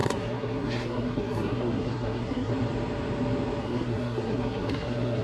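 Steady low machine hum, as of a fan or appliance motor running, with two faint clicks in the first second.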